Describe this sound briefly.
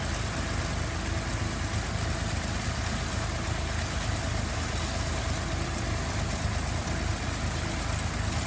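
Massey Ferguson 35X tractor engine running steadily under load, pulling a two-furrow mounted plough through the soil.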